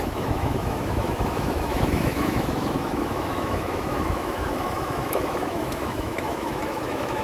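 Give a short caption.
Steady engine and road noise heard from a moving vehicle in street traffic.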